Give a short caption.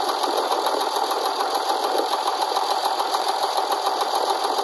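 Hesston 1880DT tractor's diesel engine idling steadily.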